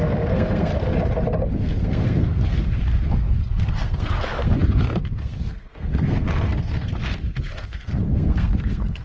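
Wind buffeting the microphone over water washing against a small outrigger boat's hull, loud and steady, with brief dips about five and a half seconds in and at the end.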